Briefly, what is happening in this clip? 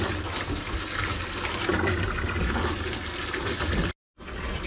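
Running water filling a tub, a steady pouring wash.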